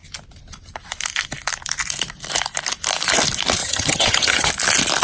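Foil wrapper of a Magic: The Gathering booster pack crinkling and tearing as it is ripped open by hand. The crackling builds from about half a second in and is loudest over the last three seconds.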